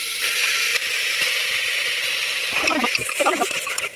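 Wet, freshly washed pork pieces sizzling with a steady hiss on the hot, dry base of a preheated pressure cooker, with no oil added.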